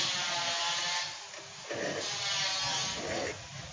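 Flat steel file rasping across the teeth of a wood hand saw, sharpening them, in two long strokes of about a second each.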